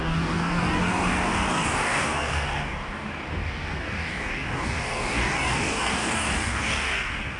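City street traffic: two vehicles drive past on a wet, slushy road, each a swell of tyre noise lasting a few seconds, the first about half a second in and the second past the middle.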